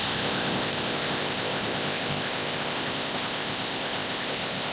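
Steady rush of water pouring through a partly open river sluice gate and spilling into the channel below.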